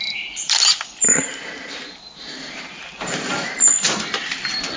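Footsteps and rustling through undergrowth, with a sharp scuff just under a second in and a longer spell of shuffling and rustling from about three seconds. A bird gives a few short high chirps.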